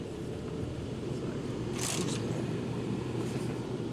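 Steady low hum and rumble of a parked tour bus's running machinery, heard inside the bus, with a brief hiss about two seconds in.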